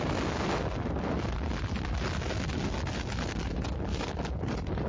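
Wind buffeting the phone's microphone: a loud, steady rumble with constant gusty crackle.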